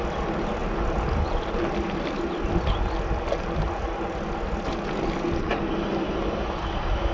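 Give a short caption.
Riding a bicycle on an asphalt path: wind buffeting the action camera's microphone with an uneven low rumble, over the steady hum of the tyres rolling.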